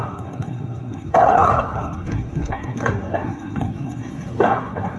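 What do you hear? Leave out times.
Wooden spatula stirring thick curry in a stainless steel pot: irregular knocks and scrapes against the pot with wet squelches of the gravy, over a steady low hum.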